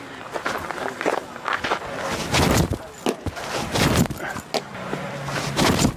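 Footsteps crunching on bullpen dirt, several separate steps with the loudest near the middle, under faint background voices.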